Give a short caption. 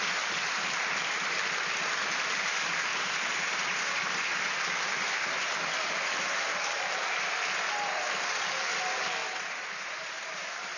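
A chamber of parliament members applauding steadily after a speech, with voices calling out under the clapping.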